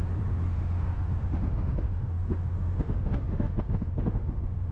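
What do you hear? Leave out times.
Triumph TR5's 2.5-litre straight-six engine pulling the open car along at a steady speed, its low drone even throughout. Wind rushes over the open cockpit and microphone.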